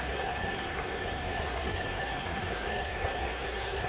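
Steady low drone of a light single-engine airplane in level flight, its engine and propeller sound heard as an even hum inside the cabin.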